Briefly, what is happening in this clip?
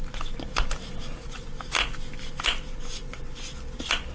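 Small screwdriver undoing the tiny bolts that hold a plug-in transformer power supply's plastic case together: scattered sharp clicks and light scrapes of metal on metal and plastic.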